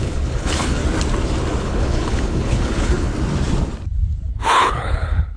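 Wind buffeting the microphone while riding, cutting off abruptly about four seconds in, followed by a brief breathy sound and a few faint scattered sounds.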